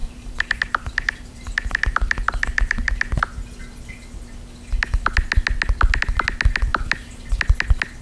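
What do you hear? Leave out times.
Thumbs tapping quickly on a smartphone touchscreen while typing, close to the microphone.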